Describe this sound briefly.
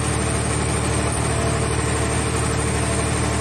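Steady engine drone of the hydraulic scrap-handling machinery, the grapple arm and portable car baler, running with no change in pace.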